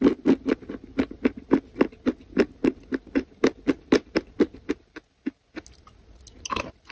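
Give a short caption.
Close-miked chewing and biting of a soft food coated in a wet paste: steady, rapid, wet mouth sounds.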